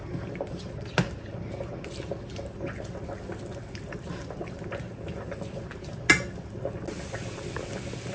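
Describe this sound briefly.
Stovetop cooking: lentils boiling in a pot and eggs being scrambled in a frying pan with a little oil, giving a steady bubbling hiss. A few sharp clicks sound over it.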